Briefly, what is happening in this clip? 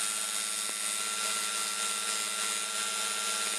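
Kentaro electric belt sander switching on.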